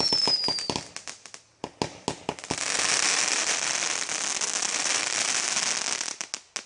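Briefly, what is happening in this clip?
Black Cat consumer fireworks going off: a dense hissing crackle full of sharp pops, thinning to scattered cracks.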